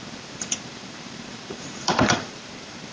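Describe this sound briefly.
Computer mouse button clicks.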